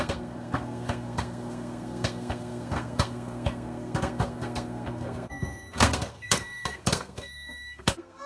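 Steady electrical hum, such as a running appliance makes, with irregular clicks and knocks over it. A few short high beeps and louder knocks come about five and a half seconds in, and the hum cuts off suddenly about a second before the end.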